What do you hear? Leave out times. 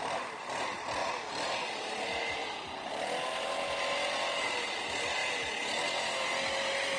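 Gas backpack leaf blower running close by, its engine pitch rising and falling as the throttle changes.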